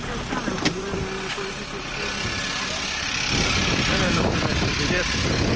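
Minibus engine running with voices over it. About three and a half seconds in, louder street traffic noise with a heavy low rumble takes over.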